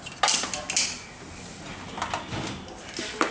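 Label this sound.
handling noises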